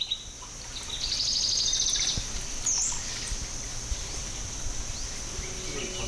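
Forest ambience fading in: birds trilling and calling, one swooping call about three seconds in, over a steady high-pitched insect drone. A low steady tone enters near the end.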